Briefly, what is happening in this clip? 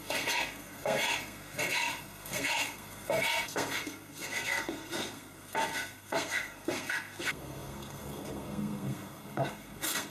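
Ceramic kitchen knife dicing smoked salmon on a wooden cutting board.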